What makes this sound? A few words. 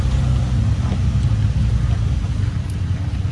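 car engine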